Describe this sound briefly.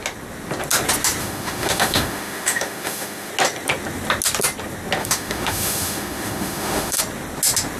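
Socket ratchet clicking in short bursts as the rocker cover bolts of a motorcycle V-twin are wound in.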